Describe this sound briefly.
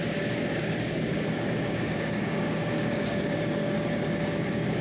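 Diesel engine of a John Deere wheel loader running steadily, with a constant tone over its noise, while it tips a bucket of soil into a trailer.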